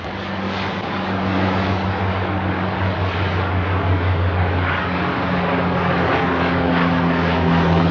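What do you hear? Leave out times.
Firefighting water bomber's propeller engines running loud and steady as the plane skims the lake scooping water, the engine pitch shifting a little.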